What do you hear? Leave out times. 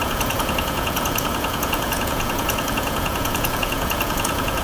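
A cine projector running, a fast, even mechanical clatter from its film-advance mechanism, steady throughout.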